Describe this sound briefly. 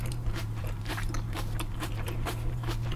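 Crisp raw iceberg lettuce being bitten and chewed close to the microphone in a run of sharp, wet crunches. Between bites, leaves are torn and crinkled off the head by hand.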